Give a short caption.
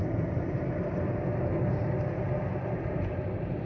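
Steady low road and engine rumble inside a moving car's cabin at cruising speed.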